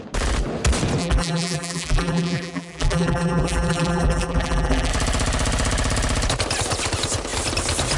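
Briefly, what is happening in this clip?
Gunfire: a run of separate shots with echoing tails.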